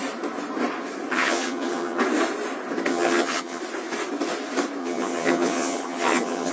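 Close-miked rustling and swishing of clothes being folded and pressed into a fabric packing cube, with many quick brushes and soft pats of hands on the cloth.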